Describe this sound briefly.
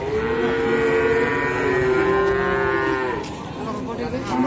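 Calves mooing in long, drawn-out calls.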